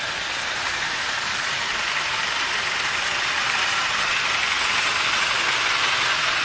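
Steady traffic noise in a jam, heard from inside a minibus: vehicle engines running under an even hiss, with a low engine hum coming in about two-thirds of the way through.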